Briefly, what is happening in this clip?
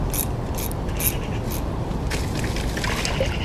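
Irregular snapping and rustling of dense riverbank plants trampled underfoot.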